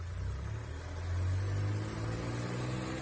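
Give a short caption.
Massey Ferguson 7250 tractor's three-cylinder diesel engine running under load while pulling a cultivator through soil, its revs rising and falling a couple of times.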